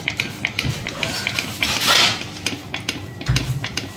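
One short hiss of an aerosol food shine spray being puffed onto the fresh berries about two seconds in, with faint small clicks around it.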